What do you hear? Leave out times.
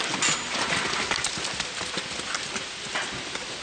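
Hooves of a Valais Blacknose ewe and lamb clicking and scuffing irregularly on a concrete floor as they walk about.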